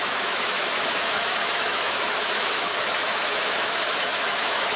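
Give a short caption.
Kubota ER470 four-row combine harvester running as it cuts and threshes standing rice: a loud, steady mechanical noise.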